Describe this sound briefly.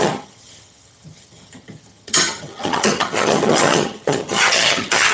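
Power window regulator being lifted and worked loose inside a van's front door, its metal rails and bolts rattling and clanking against the door's sheet metal in irregular bursts with short pauses.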